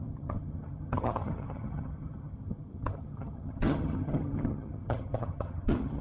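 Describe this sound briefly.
Fireworks display: aerial shells bursting in an irregular barrage of sharp bangs over a low rumble.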